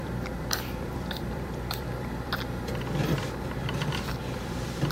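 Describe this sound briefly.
Toddler eating orange segments.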